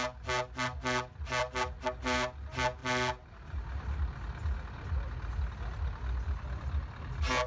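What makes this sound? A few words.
air horn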